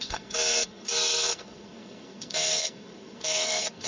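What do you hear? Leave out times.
AC TIG welding arc buzzing on aluminium.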